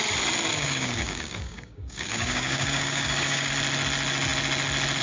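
The small electric motor of an RC toy tractor whining and spinning its gearbox with a rapid rattle; it winds down to a stop about one and a half seconds in, then starts again and runs steadily. The gearbox gears are broken, so the motor runs but the wheel does not turn.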